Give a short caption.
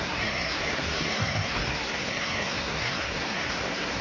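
Water rushing steadily down a small stepped stone weir on a mountain stream.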